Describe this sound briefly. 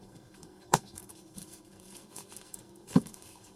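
Snap fastener of a nylon multi-tool sheath popping open with a sharp click.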